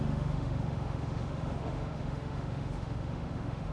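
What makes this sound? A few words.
vehicle engine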